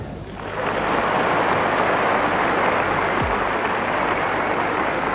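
A single thud of a gymnast landing her vault on the mat, then an arena crowd applauding steadily.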